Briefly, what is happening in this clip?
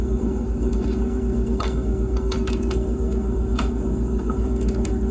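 Scattered light clicks and taps of needle-nose pliers and other small metal tools working on the pins of a circuit board, over a steady low hum.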